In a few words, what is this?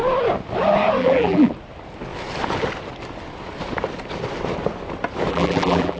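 zipper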